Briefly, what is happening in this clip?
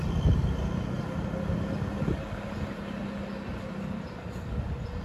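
Road traffic.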